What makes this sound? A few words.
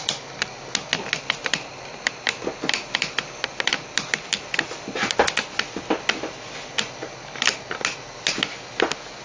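clicking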